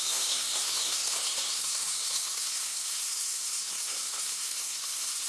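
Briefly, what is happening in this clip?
Steak sizzling steadily in a frying pan on a camp stove, with a sheet of tinfoil laid over the pan as a lid.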